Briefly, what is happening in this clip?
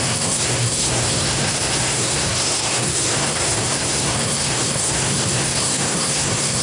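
Pencil-painting machine running: a steady hiss over a constant low hum.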